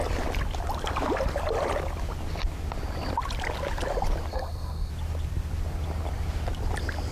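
River water sloshing and gurgling close to the microphone, most busily in the first half, with one sharp click about two and a half seconds in.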